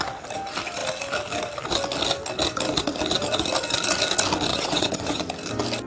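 Wire whisk beating egg into creamed butter and sugar in a glass bowl: fast, dense scraping and clicking of the wires against the glass. It stops abruptly about six seconds in.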